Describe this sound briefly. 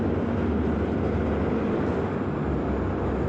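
Train running below: a steady rumble with a low, droning engine hum.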